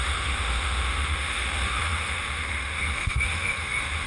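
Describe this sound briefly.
Wind rushing over a camera microphone in speed-flying flight. It starts quiet.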